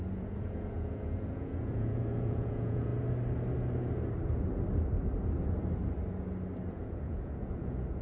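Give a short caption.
Car engine and road rumble heard from inside the cabin while driving.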